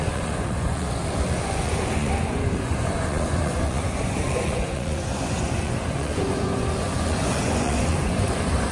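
Small waves breaking and washing up on a sandy bay shore, with steady wind rumble on the microphone.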